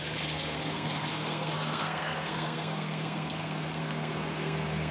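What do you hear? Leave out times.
Heavy rain falling steadily on a flooded road.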